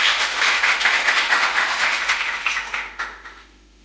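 Audience applauding at the end of a talk: a dense patter of many hands clapping that dies away about three and a half seconds in.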